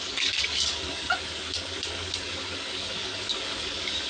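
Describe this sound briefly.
Raw eggs being tapped and cracked one by one on the metal rim of a pan of simmering curry gravy: scattered sharp taps and cracks over a steady background hiss.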